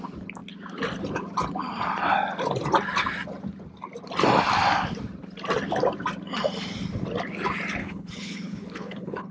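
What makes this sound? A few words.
water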